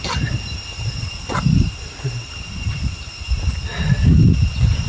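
Insects droning with a steady, high, unbroken pitch over a low rumbling noise, with a few faint clicks.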